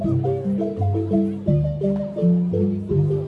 The family's pizza order is called out. Hornby Island's Amani Marimba band entertains a large mellow crowd.